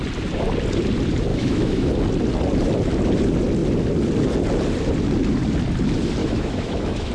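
Steady wind buffeting the microphone, with water washing along the hull of a Catalina Capri 22 sailboat under way in strong wind.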